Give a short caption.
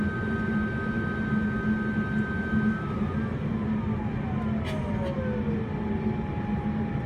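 Saab 340B+ GE CT7 turboprop engine running on the ground.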